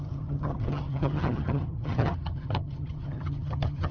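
Clicks, knocks and rustles of cold-weather gear being handled, over a low steady rumble.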